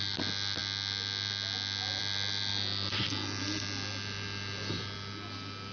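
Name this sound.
transformer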